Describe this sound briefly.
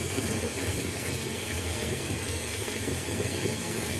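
Water running from a tap into a bathtub as it fills, a steady, unchanging splashing flow.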